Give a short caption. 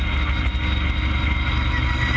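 Street stock race car running at racing speed, heard from inside the cockpit: a deep engine rumble under a high whine.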